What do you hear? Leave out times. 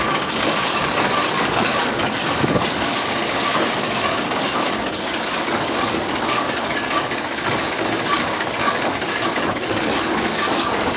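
Claas Bubi S small square baler running empty on its first test run after an overhaul, its pickup and drive mechanism clattering and rattling steadily with a stream of small metallic clicks.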